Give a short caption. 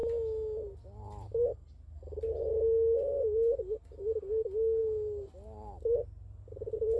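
Collared dove (puter) cooing.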